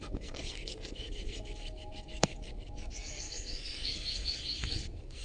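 Outdoor ambience with a small bird singing a quick run of short, high, repeated chirps for about two seconds midway through. Beneath it is a steady low rumble, with scattered clicks and one sharp click a little before the birdsong.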